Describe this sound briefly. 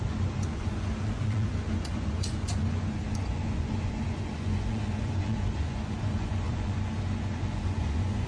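Glass cups clinking lightly against each other and a metal tray.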